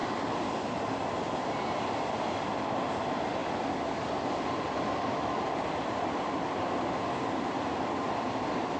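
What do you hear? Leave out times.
Athens Metro train running through a tunnel, heard from inside the car: a steady, loud rumble of wheels and running gear with a faint hum.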